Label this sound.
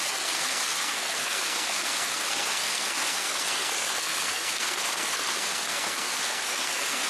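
stream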